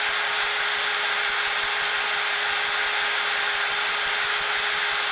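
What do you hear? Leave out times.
Magnetic-base drill running steadily as its bit cuts into the broken cylinder head stud remnant in the engine casting, a continuous high motor whine.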